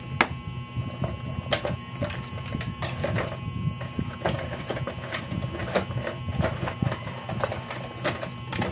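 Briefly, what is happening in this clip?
Plastic packaging and bubble wrap crinkling and rustling as items are unpacked, with many small clicks and knocks from handling, and several louder bursts of crinkling.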